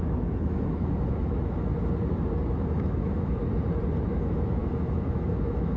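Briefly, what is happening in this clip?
Steady cabin drone of an Airbus A320neo in flight: the CFM LEAP-1A turbofans and the airflow over the fuselage, heard loud from a seat over the wing.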